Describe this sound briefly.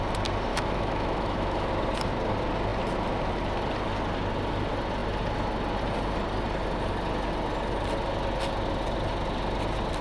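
Detroit Diesel Series 50 four-cylinder diesel of a 1996 Nova Bus RTS-06 transit bus running steadily, with a level whine.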